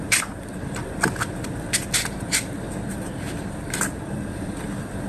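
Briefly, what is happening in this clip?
Cardboard pieces and a plastic toy wheel being handled and set down on a table.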